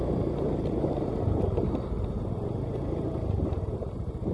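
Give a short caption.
Engine of a light flatbed truck running at low road speed while it hauls a tracked combine harvester.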